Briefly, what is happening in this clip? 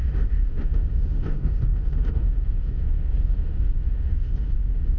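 Steady low rumble inside the cabin of a TGV inOui high-speed train running at about 314 km/h.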